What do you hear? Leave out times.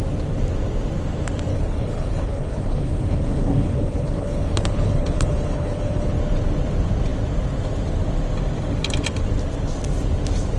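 Steady road and engine noise of a moving vehicle, a low rumble with a faint hum that slowly rises in pitch and a few light clicks and rattles.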